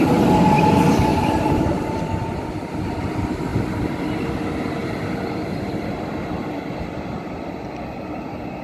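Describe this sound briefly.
PESA Elf (36WEa) electric multiple unit running into the platform.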